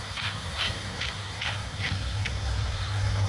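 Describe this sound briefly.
Wing nut being turned by hand on a steel bolt with a flat washer.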